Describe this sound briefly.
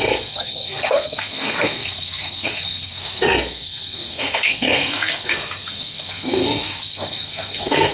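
Pigs grunting in a string of short, separate calls spaced irregularly, about nine in all, over a steady high-pitched hiss.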